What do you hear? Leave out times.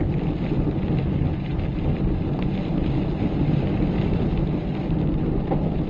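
Steady rumbling rush of wind buffeting the microphone and the rattle of a mountain bike riding over rough off-road ground at speed.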